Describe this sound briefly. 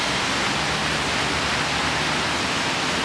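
Heavy rain hissing steadily, with vehicles passing on the flooded road.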